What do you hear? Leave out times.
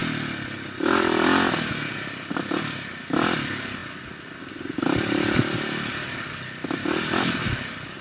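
Kawasaki dirt bike engine revving up and easing off again and again as it is ridden over a rough dirt trail. Sharp clattering knocks come from the bike over bumps.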